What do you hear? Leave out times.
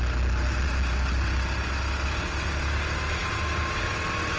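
Racing kart engine running hard at speed with a heavy low rumble.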